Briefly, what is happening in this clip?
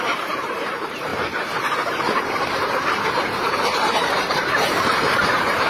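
A large flock of domestic chickens clucking together: a dense, steady chatter of many overlapping clucks.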